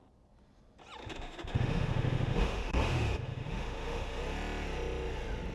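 Motorcycle engine running as the bike rides along a dirt road, fading in about half a second in; near the end its revs dip and rise again.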